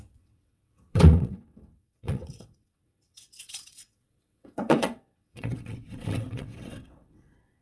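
Metal kitchen utensils knocking and clattering on a wooden cutting board: a few separate knocks, the loudest about a second in, then a longer scraping rustle near the end.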